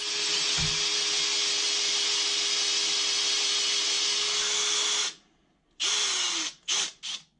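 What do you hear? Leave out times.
Electric drill with a 6 mm masonry bit, hammer action off, boring a hole through a ceramic wall tile.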